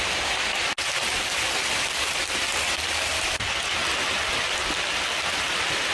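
Rain falling steadily: a soft, even hiss with faint, scattered ticks of single drops. It drops out for a moment about half a second in.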